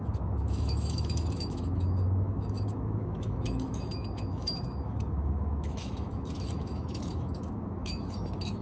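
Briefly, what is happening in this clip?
Metal climbing hardware, carabiners and gear on harnesses and slings, jingling and clinking in short bursts, on and off, over a steady low rush.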